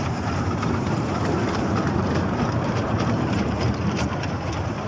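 Kiddie train ride running around its circular rail track: a steady motor rumble with light clicking of the small cars' wheels over the rails.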